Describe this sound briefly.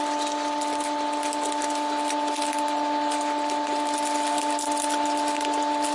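Braided textile cable sleeve being twisted by hand around a 3D printer's wiring bundle: scratchy rustling and small scattered clicks.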